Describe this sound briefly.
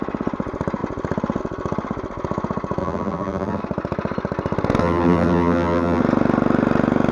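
Small petrol engine of a walk-behind tiller (motor hoe) running as its rotating tines hoe the soil between sugar beet rows.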